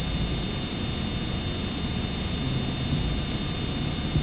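Steady buzzing hum and hiss of an old home-video soundtrack, with no distinct event.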